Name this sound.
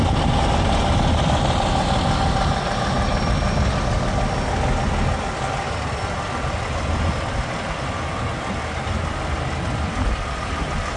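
truck engine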